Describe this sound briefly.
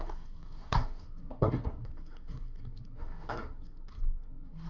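Hands unpacking a box of trading cards: cardboard and plastic wrapping tearing and rustling, with many short clicks and taps as cards and hard card cases are picked up and set down, some in quick clusters.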